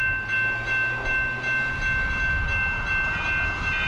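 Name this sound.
crossing bell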